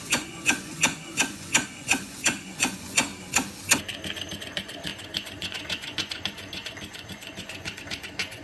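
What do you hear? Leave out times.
Small side-crank model steam engine running.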